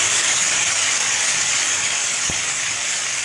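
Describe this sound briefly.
Thin, watery masala paste poured into hot coconut oil with curry leaves on a tawa, sizzling hard.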